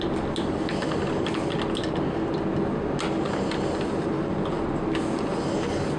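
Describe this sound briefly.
Small plastic action figure being handled and clipped into the claw arm of a clear plastic display stand: scattered light plastic clicks and taps.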